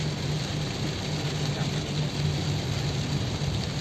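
Car in motion in heavy rain, heard inside the cabin: a steady engine hum under an even hiss of rain on the body and windshield and tyres on the wet road.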